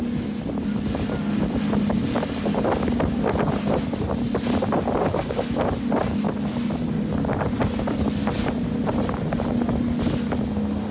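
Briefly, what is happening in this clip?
Twin Suzuki four-stroke outboards driving an aluminum catamaran at speed: a loud, steady engine drone.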